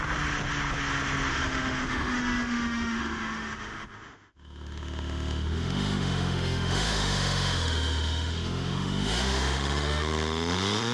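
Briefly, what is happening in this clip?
VW Golf R mk7.5's turbocharged 2.0-litre four-cylinder heard at the tailpipes of an IPE (Innotech Performance Exhaust) system while driving.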